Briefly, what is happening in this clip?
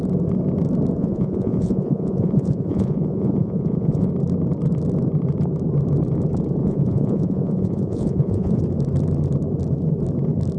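Subaru rally car's flat-four engine running hard, heard from inside the cabin as a steady loud drone, with gravel ticking and pinging against the car's underside throughout.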